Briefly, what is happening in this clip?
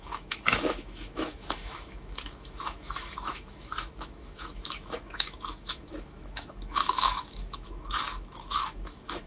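Close-miked crunching bites and chewing of crispy fried chicken cutlet.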